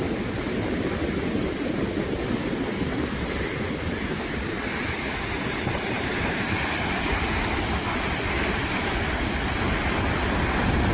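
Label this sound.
ocean surf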